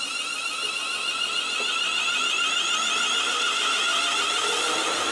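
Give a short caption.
Class 380 Siemens Desiro electric multiple unit.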